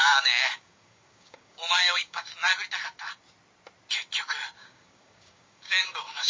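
Recorded voice lines played through the small built-in speaker of a CSM V Buckle, the Kamen Rider Ryuki belt replica: four short spoken bursts with quiet gaps between them. The sound is thin, with no low end.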